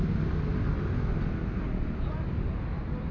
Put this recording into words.
Walking on the road, Environmental sounds, Traffic Sound, Binaural recordings